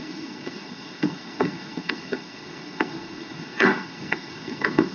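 Brick-built plastic chess pieces being picked up and set down on a plastic board: a scattered string of light clicks and taps, the sharpest about three and a half seconds in.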